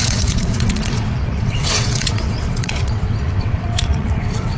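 Hands working through loose dry soil and dead leaves to pull up potatoes: faint scraping and rustling with a few light ticks.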